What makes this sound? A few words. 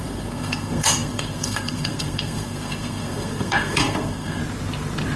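computer mouse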